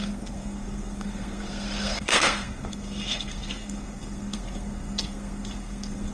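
Small metal parts and an aluminium bracket being handled on a wooden workbench: one sharp knock a little under two and a half seconds in, then a few light clicks and soft rustling, over a steady low hum.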